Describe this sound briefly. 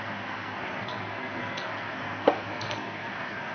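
Computer mouse clicking.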